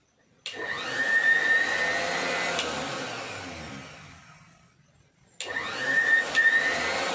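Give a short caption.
Mixer grinder's electric motor test-run during repair.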